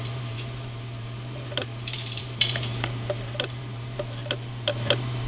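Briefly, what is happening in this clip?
Teddy bear hamster picking through a pile of seeds and pellets and stuffing them into its cheek pouches.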